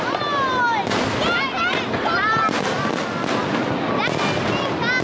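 Fireworks display: a dense run of crackling with sharp bangs every second or two, and high gliding tones over it.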